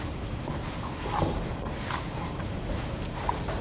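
Hands kneading crumbly pie dough in a stainless steel mixing bowl: faint, irregular soft pressing and squishing sounds with small ticks, over low room hum.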